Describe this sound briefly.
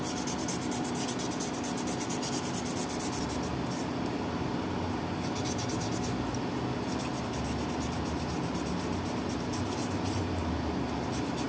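Grey sanding sponge rubbed back and forth over a small teal plastic model part: a fast, scratchy rasping with a few short pauses.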